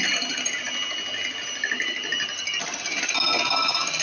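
Electric hand mixer running, its beaters whipping egg whites in a bowl. The motor's whine is steady, then shifts higher and a little louder about three seconds in.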